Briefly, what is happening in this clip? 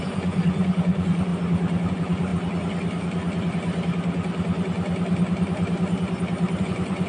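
Large vertical band sawmill running and ripping a big trembesi (rain tree) log into a slab: a loud, steady machine hum with the continuous rasp of the blade in the wood.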